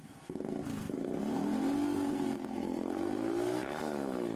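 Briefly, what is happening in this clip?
Honda CBR motorcycle engine being started: a short whine and a click.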